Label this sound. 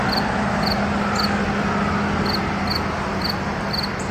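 cricket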